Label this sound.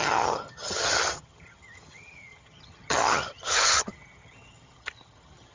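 breathing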